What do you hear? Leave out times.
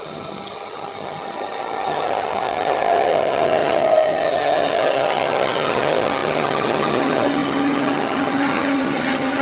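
Trenitalia Minuetto regional train pulling into the station and slowing alongside the platform.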